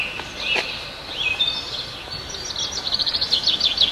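Songbirds singing in the trees: a few short chirps, then a fast trill of quick repeated notes from about three seconds in, over a steady background hiss.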